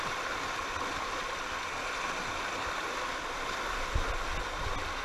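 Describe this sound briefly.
Whitewater rapids rushing and churning around a kayak, heard close to the water, with splashing as the paddle works. A few sharp thumps cut through.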